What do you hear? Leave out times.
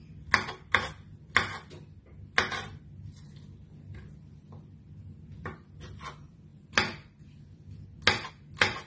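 About a dozen irregular knocks and clinks of kitchen utensils against a cutting board or dishes, over a steady low hum.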